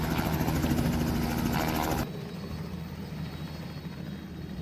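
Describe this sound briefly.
Light helicopter running loud and close, its rotor beating in a fast, even pulse.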